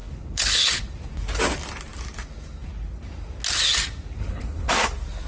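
Camera shutter clicks, five short ones spread unevenly over about five seconds, the third fainter, as a phone takes photos.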